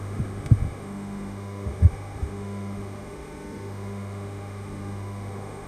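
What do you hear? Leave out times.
Aircraft engines and propellers droning steadily inside the cabin of a jump plane in flight, the drone swelling and fading in a slow, even throb.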